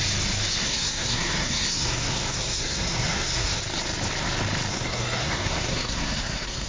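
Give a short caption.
AgustaWestland AW139 helicopter running at close range: a steady high turbine whine over loud rotor noise.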